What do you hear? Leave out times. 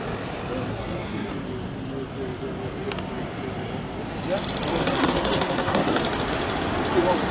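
Outdoor street ambience: indistinct chatter of passers-by.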